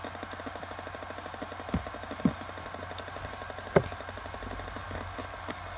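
Laptop hard drive running faintly with a steady hum and a few sharp clicks, about two, two and a half and four seconds in. The drive keeps trying to spin down to sleep every thirty seconds or so; the owner cannot tell whether the drive, the motherboard or the EFI firmware is at fault.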